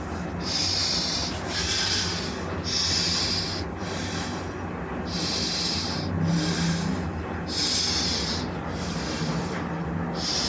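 A person breathing close to the microphone, about one breath a second, over a steady low hum of laundromat machines.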